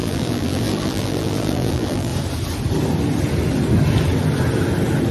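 Steady rumble of construction-site machinery running, with wind buffeting the microphone; it grows a little louder about two and a half seconds in.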